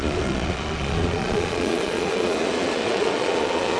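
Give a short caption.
A vehicle driving on asphalt.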